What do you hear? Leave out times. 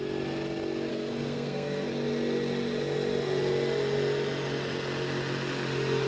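Farm tractor's diesel engine under full load, pulling a weight-transfer sled.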